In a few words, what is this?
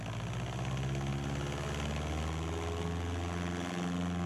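airplane engine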